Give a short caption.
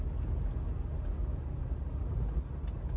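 Trabant 601's two-cylinder two-stroke engine running steadily at cruising speed, heard from inside the cabin over tyre noise on the wet road.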